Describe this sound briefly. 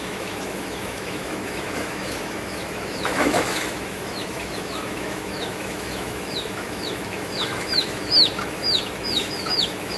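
Farmyard ducks and chickens calling.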